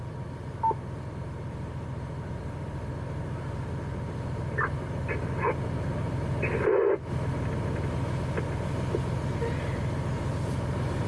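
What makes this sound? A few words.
fire engine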